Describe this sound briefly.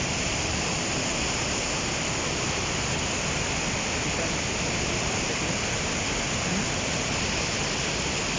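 Fast-flowing mountain river rushing through whitewater rapids: a steady, even rush of water with no break.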